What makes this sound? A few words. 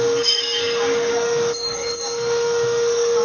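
electric motor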